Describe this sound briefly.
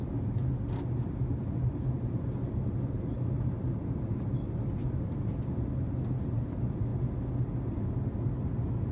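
Steady cabin noise of an Airbus airliner in flight: an even low rumble of engines and airflow, with a few faint ticks.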